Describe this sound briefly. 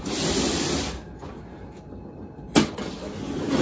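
Cardboard box and styrofoam packing being handled during unpacking: scattered knocks and taps.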